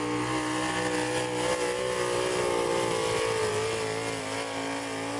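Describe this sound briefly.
Hot rod pulling tractor's 600-cubic-inch single-carburetor engine at full throttle, dragging the weight-transfer sled.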